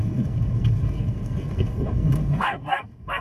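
A dog barking in three quick, sharp yaps near the end, over the steady low rumble of a car.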